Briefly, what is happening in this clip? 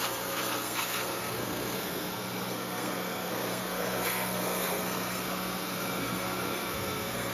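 Pressure washer spraying a steady high-pressure jet against the mower's metal handle and control box. Its motor hums steadily under the hiss of the water.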